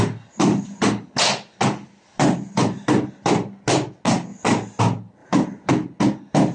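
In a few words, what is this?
knocking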